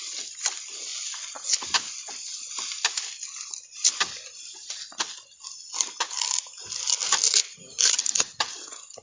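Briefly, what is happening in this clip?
Dry sugarcane stalks and leaf trash crackling and rustling as bundles of cut cane are gathered and carried.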